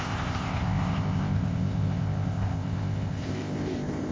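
Engines of lifted mud-bog trucks running under throttle as they push through a mud pit. The sound changes abruptly to another truck's engine about three seconds in.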